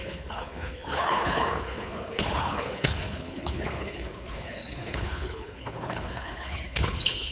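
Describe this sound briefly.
Badminton rallies in a large echoing sports hall: sharp cracks of rackets striking the shuttlecock and players' feet thudding on the wooden court, over indistinct voices.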